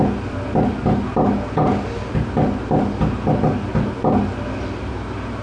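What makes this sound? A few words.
knocks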